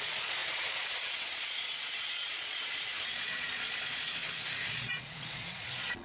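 Angle grinder with a thin cut-off disc cutting through steel angle iron: a steady, loud, high grinding hiss that ends about five seconds in as the disc cuts through the bar.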